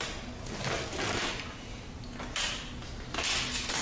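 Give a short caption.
Adhesive aluminium foil tape being handled: its backing peeled off and the foil rustling and crinkling in several short scrapes. A couple of sharp clicks come as it is pressed onto the refrigerator's sheet-metal back.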